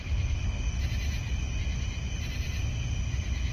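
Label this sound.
insects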